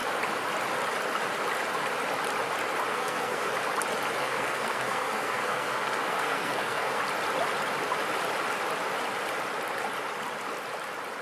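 River water running steadily over a rippling stretch of current, an even rushing that starts to fade out near the end.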